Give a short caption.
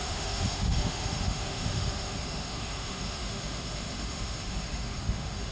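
Blade 300X electric RC helicopter.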